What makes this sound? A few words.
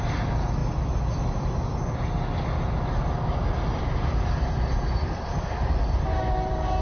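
train horn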